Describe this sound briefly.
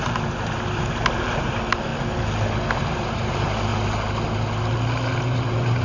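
Stingray 195LR's 4.3 MPI V6 sterndrive engine running under way while towing a tube, with the rush of the wake and water underneath. The engine note steps to a different pitch a few times.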